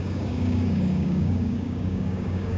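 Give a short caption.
A diesel train's engine note climbing in steps.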